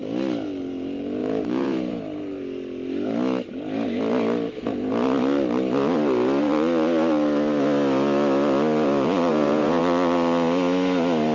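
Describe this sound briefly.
Husqvarna WR300 two-stroke dirt bike engine revving up and down as it is ridden over a rough trail.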